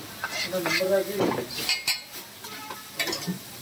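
Pav bhaji sizzling on a large flat griddle, with sharp clicks and scrapes of metal utensils. A voice is heard briefly in the background about half a second in.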